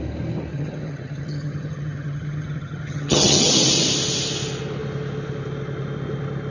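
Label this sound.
truck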